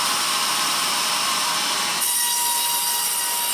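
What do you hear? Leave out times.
Band sawmill running, its blade cutting lengthwise through a teak log.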